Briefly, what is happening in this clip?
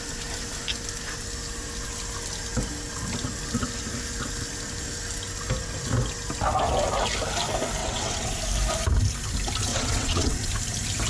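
Kitchen tap running into a stainless steel sink and metal bowl while small eggs are washed by hand, with water splashing.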